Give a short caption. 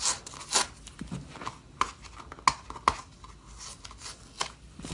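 Blue painter's tape being peeled off a cardboard mailer: repeated short crackles and tearing.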